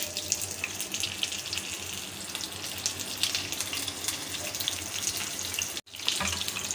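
Rolls shallow-frying in hot oil in a pan: a steady sizzle with fine crackling pops, cutting out for a moment about six seconds in.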